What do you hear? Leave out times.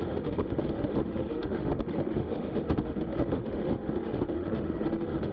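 Steady rush of wind on the microphone and tyre and road noise from a road bicycle being ridden, with many small rattling clicks throughout.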